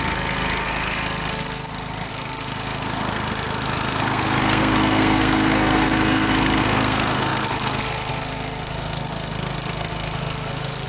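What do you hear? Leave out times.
1975 Gravely Professional 5460 walk-behind tractor's engine running, its speed sagging and picking back up a couple of times.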